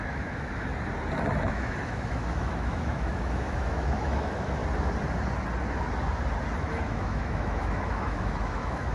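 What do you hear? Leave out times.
Steady road traffic noise, a continuous low rumble with no distinct vehicles.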